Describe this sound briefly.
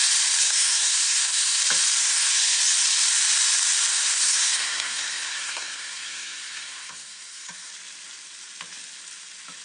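Onion and octopus stir-frying in hot oil in a pan.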